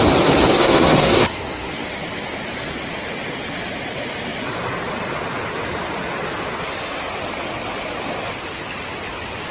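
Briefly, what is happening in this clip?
Steady rush of a mountain stream running over rocks.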